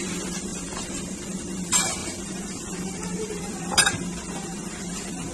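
Two sharp clinks of kitchenware, about two seconds apart, each with a short ring, over a steady low background hum.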